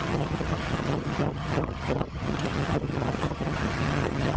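Wind buffeting the microphone at the open window of a moving vehicle, gusting up and down irregularly, over the vehicle's road noise.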